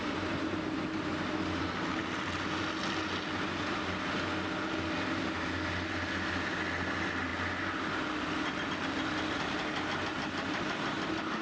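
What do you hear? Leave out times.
Caterpillar 385BL ME excavator's diesel engine running steadily as it digs and swings.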